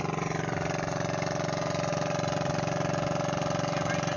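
A boat's engine running steadily.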